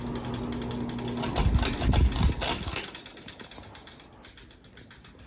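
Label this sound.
ceiling fan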